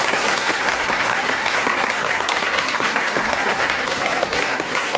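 Audience applauding: steady, dense clapping throughout.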